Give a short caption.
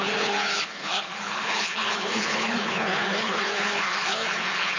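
Motocross dirt bike engines revving hard as several bikes race over the track. Their overlapping pitches climb and drop with throttle and gear changes.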